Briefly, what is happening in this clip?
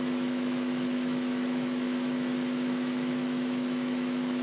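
Steady electrical hum with a constant hiss underneath, unchanging throughout: a low buzz made of a few fixed tones, typical of mains hum picked up in the recording chain.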